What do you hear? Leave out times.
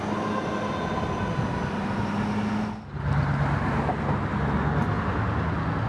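Fire engine's mechanical siren wailing: a long, slow fall in pitch as it coasts down.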